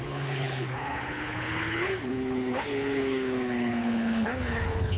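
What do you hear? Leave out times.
Sport motorcycle engine running hard as the bike approaches.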